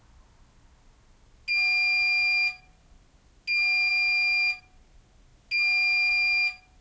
Washing Machine Finish Beep
Washing machine unlocks the door and beeps three times to indicare the end of the cycle.